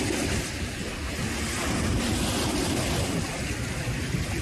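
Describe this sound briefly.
Wind buffeting the microphone over choppy lake water, with small waves lapping and splashing against the boat ramp and floating dock.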